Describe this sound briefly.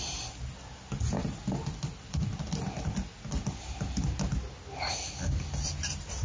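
Irregular light clicks, taps and low knocks from hands working a pine block against a clamp holding a clear Lexan (polycarbonate) lure bib while bending it, with handling bumps close to the microphone.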